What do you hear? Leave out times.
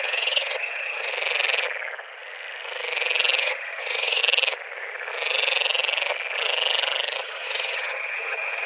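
Frog pond chorus: many frogs calling at once in a dense, continuous din.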